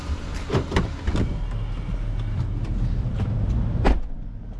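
Steady low road rumble inside a moving car's cabin, with a few short knocks about a second in and a louder thump near four seconds.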